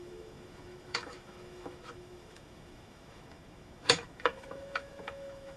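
Light clicks and taps of a wooden dowel and wire armature being handled against a wooden base, with one sharper knock about two thirds of the way in and a few quicker ticks after it. A faint steady hum begins just after the knock.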